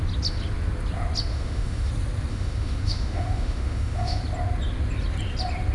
In the temple plaza, Hot weather, Traffic Sound, Birdsong, Small village